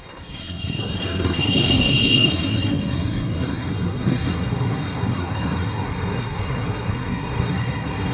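Busy city street traffic: a steady rumble of engines with vehicle horns honking, loudest about one and a half seconds in and again near the end.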